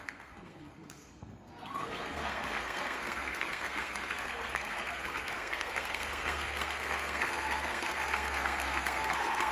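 A circus audience applauding steadily, starting about one and a half seconds in after a short lull.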